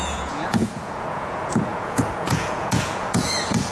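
Hammer driving nails into new plywood roof sheathing: about seven blows, the first two a second apart, then coming faster, two or three a second.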